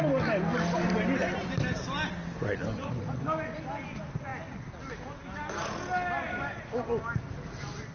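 Distant shouts of players on an open football pitch, with the sharp thud of a football being kicked about two seconds in and a second, lighter kick near the end.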